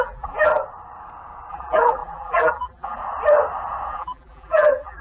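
A dog barking six times, mostly in quick pairs, over a steady hiss of radio static from a receiver that cuts in and out.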